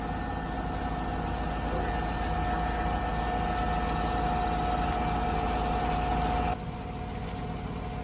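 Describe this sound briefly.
Ready-mix concrete mixer truck's diesel engine running steadily with its drum turning as it discharges concrete down the chute, a steady whine over the engine.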